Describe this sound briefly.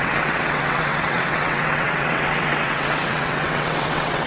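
Sun Joe SPX3000 electric pressure washer spraying through a 40-degree nozzle: the loud hiss of the water jet over a steady hum from the motor and pump.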